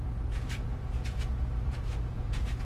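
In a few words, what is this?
hand tools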